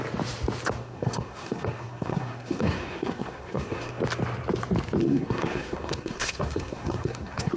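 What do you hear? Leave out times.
Footsteps of a person walking at a steady pace on a concrete sidewalk.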